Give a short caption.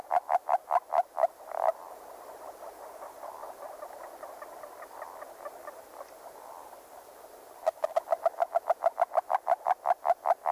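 Agile frogs calling.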